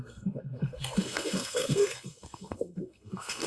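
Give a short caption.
Water splashing and sloshing against the side of a small boat as a large hooked fish is netted at the surface, with two sharp knocks.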